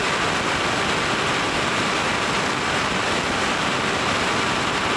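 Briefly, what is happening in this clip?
Steady rush of wind and propeller noise picked up by the onboard camera of an FPV Raptor model plane in flight.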